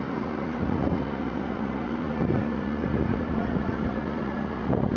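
A fire engine's pump engine running with a steady hum while a hose line sprays water onto a burning pickup truck, with a continuous rush of spray and steam and wind on the microphone.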